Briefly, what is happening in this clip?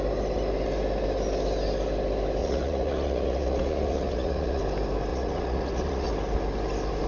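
Radio-controlled scale off-road vehicle running.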